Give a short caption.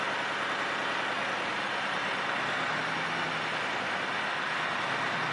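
Goldoni 240 Universal tractor's Lombardini 11LD626-3 three-cylinder air-cooled diesel engine running steadily while stationary.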